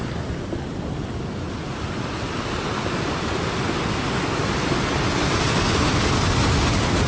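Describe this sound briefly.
Ocean surf washing onto a beach with wind on the microphone.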